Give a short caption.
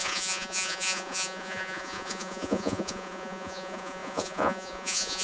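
Aerosol spray paint can hissing in repeated bursts, a few longer sprays among many short puffs, as metal parts are coated with primer and red paint.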